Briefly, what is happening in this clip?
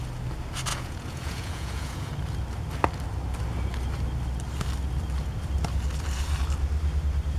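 Scattered clicks and knocks of a metal spoon against a stainless steel mixing bowl.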